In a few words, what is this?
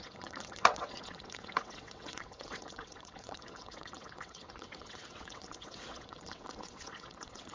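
simmering sauce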